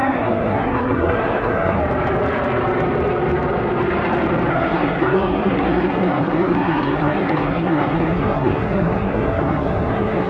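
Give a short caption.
Boeing 717-200's two rear-mounted Rolls-Royce BR715 turbofans at take-off thrust during the take-off roll: a loud, steady rush of jet noise with several steady tones running through it.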